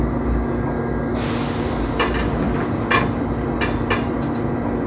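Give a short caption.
Train running along the track, heard from inside the driver's cab: a steady rumble and hum with scattered sharp clicks and knocks as the wheels pass over rail joints and points.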